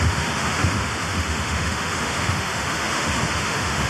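A mountain stream (gill) rushing steadily, with irregular low rumbles underneath.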